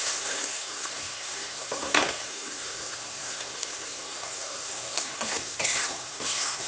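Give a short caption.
Chopped onions sizzling in hot oil in a non-stick kadhai while a spatula stirs them, scraping and clicking against the pan. This is a steady sizzle, as the onions fry down until browned.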